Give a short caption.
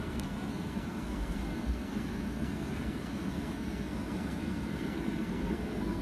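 Steady cabin noise of a Boeing 737-800 taxiing, heard from a window seat beside the wing: its CFM56-7B turbofan engines running at low taxi thrust, a continuous low rumble with a faint steady whine above it.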